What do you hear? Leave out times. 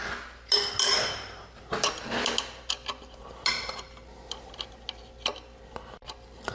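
Metal clinks, taps and knocks as a diamond wheel dresser and its holder are positioned and clamped on a tool and cutter grinder.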